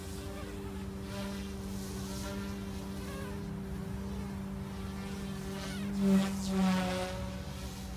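OMPHOBBY M2 Explore electric RC helicopter hovering low: a steady high buzz from its motors and spinning rotor blades, briefly louder twice about six and a half seconds in as the pilot works the throttle.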